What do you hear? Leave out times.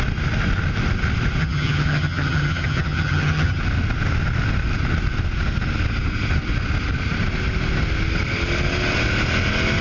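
Wind rushing over the microphone with a KTM adventure motorcycle's V-twin engine running underneath.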